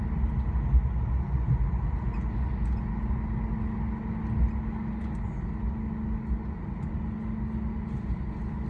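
Cabin noise inside a Boeing 737-800 rolling out on the runway after touchdown: a heavy low rumble from the wheels and engines with a steady hum, slowly easing as the aircraft slows.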